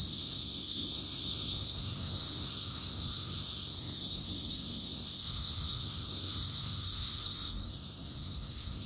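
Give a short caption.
Chorus of 17-year periodical cicadas, a dense, steady, high-pitched hiss from many singing insects.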